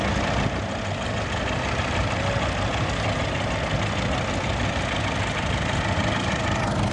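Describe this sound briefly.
Vintage tractor engines running under load while pulling ploughs, heard close up in a string of short clips that cut abruptly from one to the next.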